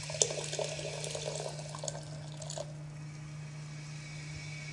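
Water poured from a bamboo tea-ceremony ladle, splashing and trickling for about two and a half seconds, with a small sharp knock just after it begins; then it stops and only a steady low hum remains.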